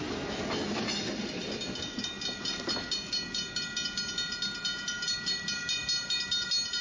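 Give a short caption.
Leslie RS3L chime horn on an EMD GP38 diesel locomotive sounding two blasts.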